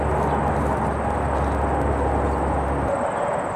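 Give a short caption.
Steady outdoor garden ambience with a faint, high, continuous insect drone, likely crickets.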